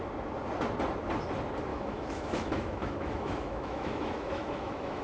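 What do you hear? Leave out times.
Indian Railways passenger express train, the West Coast Superfast Express, running along the line as heard from on board: a steady rumble with wheels clicking over the rail joints.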